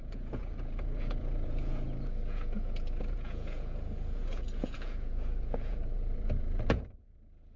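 A motor vehicle running: a steady low rumble with scattered clicks and knocks, which drops off sharply about seven seconds in.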